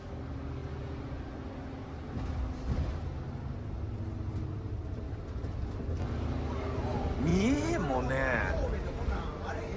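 Small route bus heard from inside its cabin while driving: the engine and the tyres on the wet road make a steady low rumble. A man speaks briefly near the end.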